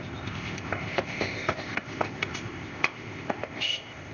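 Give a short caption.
Butcher's knife chopping and slicing beef on a wooden block, giving frequent sharp knocks over busy market noise.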